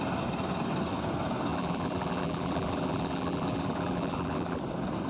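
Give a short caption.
Simran combine harvester running while it cuts and threshes a standing crop. Its diesel engine, header and threshing machinery make a loud, steady mechanical din that holds level throughout.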